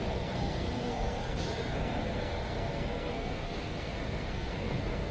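Steady wind rumble buffeting a helmet-mounted camera microphone as the bicycle rolls along.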